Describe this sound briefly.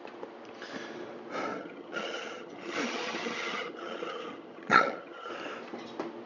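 A man breathing hard with effort through reps of a heavy dumbbell set.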